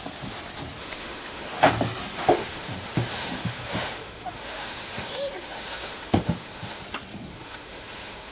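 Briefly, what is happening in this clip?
Dry fan palm fronds rustling and crackling as they are handled and dragged, with several sharp crackles at intervals, over indistinct voices.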